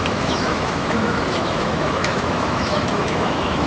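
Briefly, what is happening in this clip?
A few short, falling bird chirps over a steady hum of outdoor background noise.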